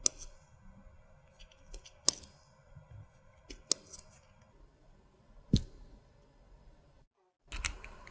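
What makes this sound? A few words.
watch movement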